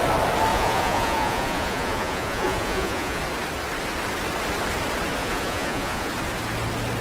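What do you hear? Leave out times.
Falcon 9 rocket's first-stage Merlin engines at liftoff.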